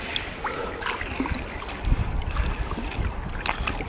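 Wind buffeting the microphone over small waves lapping around a wading angler, with a few faint clicks of handling; the wind rumble grows stronger about halfway through.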